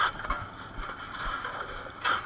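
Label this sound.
ice shoveling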